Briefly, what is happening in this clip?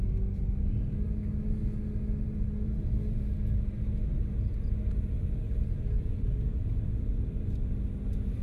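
Car engine running at low speed with a heavy road rumble, heard from inside the cabin; the engine hum stays fairly steady, dipping and rising only slightly in pitch.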